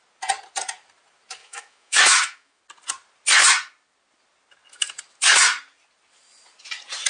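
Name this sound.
air stapler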